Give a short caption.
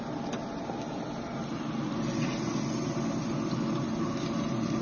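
Steady mechanical hum of the pellet grill's fan running, with a high sizzle from the steaks on the grate and a few light clicks of tongs.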